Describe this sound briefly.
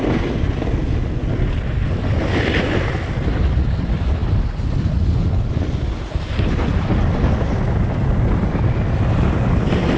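Wind buffeting an action camera's microphone as a snowboarder rides downhill at speed, a steady low rumble.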